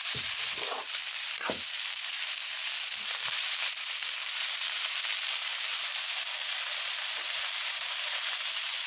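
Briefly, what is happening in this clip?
Peas and egg frying and sizzling in a wok over a wood fire, with a metal spatula scraping and knocking against the pan as it is stirred.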